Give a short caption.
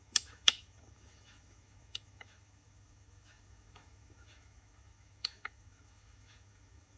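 Push-buttons on a Caterpillar 320D excavator's monitor keypad clicking as they are pressed: about ten sharp clicks, several in quick pairs, over a faint steady hum.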